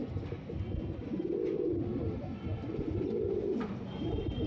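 Domestic pigeons cooing: about four low, rolling coos, each under a second long, a second or so apart.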